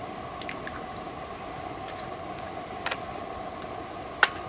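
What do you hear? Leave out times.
Wood fire crackling in a folding fire pit: irregular sharp pops and snaps, three of them louder, over a steady hiss.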